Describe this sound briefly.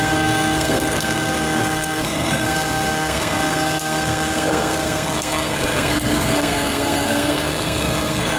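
Robotic MIG/MAG welding arc, fed by a wire feeder, crackling and hissing steadily with a steady machine hum underneath.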